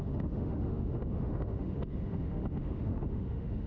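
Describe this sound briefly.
Wind rushing hard over the microphone of a Suzuki V-Strom 1000 motorcycle riding at road speed, with the V-twin engine running underneath and a faint steady high whine.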